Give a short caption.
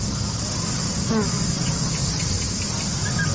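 Steady, high-pitched insect chorus, with two short squeaky calls from a baby macaque.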